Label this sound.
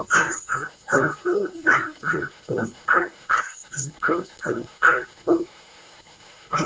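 dog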